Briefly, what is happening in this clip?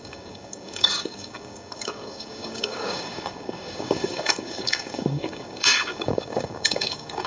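Close-miked chewing and mouth sounds of a man eating rice and banga stew, with a metal spoon clinking and scraping on the plate now and then. Short, irregular clicks run throughout.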